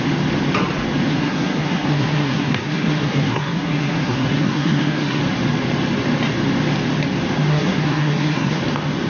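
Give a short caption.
Creamy chicken and vegetable sauce bubbling and sizzling in a frying pan as mushrooms are stirred in, with a wooden spoon clicking and scraping against the pan. A steady low hum runs underneath.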